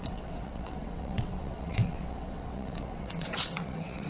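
A few faint, sharp clicks and taps of fingers on a phone's touchscreen and case, over a low steady electrical hum.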